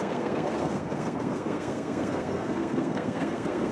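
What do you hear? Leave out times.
Tram running along its tracks.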